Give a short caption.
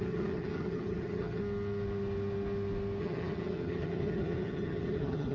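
Kawasaki 750 two-stroke jet-ski engine driving a jet jon boat, running hard at speed.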